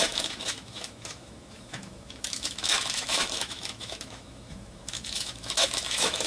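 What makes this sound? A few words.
card pack wrapper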